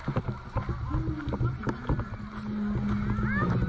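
Voices of people on a beach, with scattered knocks and a steady low-pitched drone from about halfway through, and short rising calls near the end.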